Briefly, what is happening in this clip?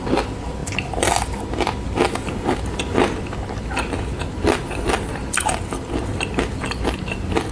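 Crunching and chewing of Paqui One Chip Challenge tortilla chips: a string of crisp bites and crackling chews.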